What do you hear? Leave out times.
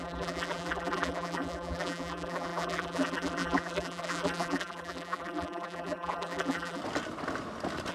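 Lectric XP 3.0 e-bike on a rough, rocky dirt trail: fat 20 x 3 inch tyres crunching over gravel and stones, with the bike clattering and rattling over the bumps without a break.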